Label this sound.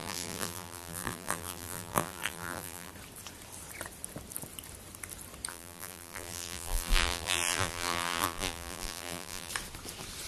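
dog chewing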